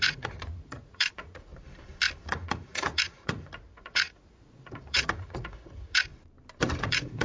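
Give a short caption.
Table football being played: the ball rolling across the playfield with a low rumble, and irregular sharp clacks of the ball striking the plastic figures and the table.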